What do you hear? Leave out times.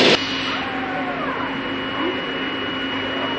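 EN57AKM electric multiple unit running along the platform.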